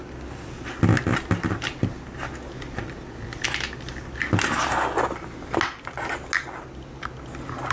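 Hand assembly of a small 3D-printed plastic robot chassis and micro servo with a tiny Phillips screwdriver: scattered light clicks, taps and rustles of plastic parts and wires, with a sharp click about five and a half seconds in and another just after.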